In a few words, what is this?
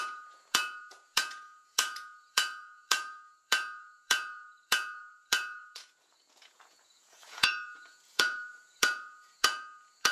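anvil hammering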